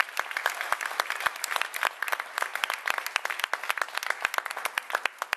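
Audience applauding: many people clapping at once, dense and irregular, dying away near the end.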